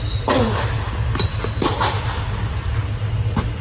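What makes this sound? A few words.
tennis ball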